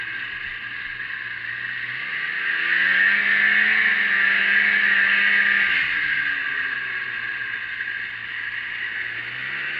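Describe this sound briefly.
1987 Arctic Cat Cougar snowmobile's two-stroke engine held steady at full throttle.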